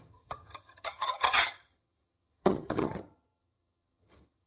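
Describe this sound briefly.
Small stainless-steel toy pots, pans and utensils clinking and clanging against each other as they are handled and knocked on their hanging rack. The clatter comes in irregular bursts separated by short pauses, some hits ringing briefly.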